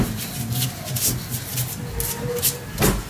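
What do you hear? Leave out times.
Soft rubbing and rustling as a toddler's hands pat and rub a man's face.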